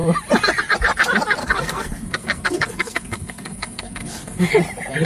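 People's voices in fast, choppy chatter, over a steady high insect hiss.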